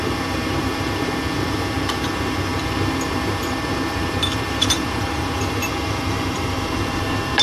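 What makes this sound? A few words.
die-casting machine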